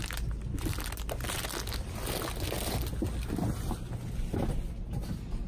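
Plastic packaging crinkling and rustling as it is handled, in irregular crackles, with a sharper click at the start and another a little before the end.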